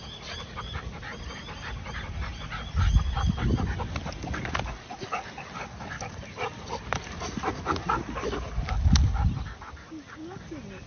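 A Staffordshire bull terrier puppy and a larger dog play-fighting roughly: panting and scuffling with scattered small clicks, and two low rumbles about a third of the way in and near the end.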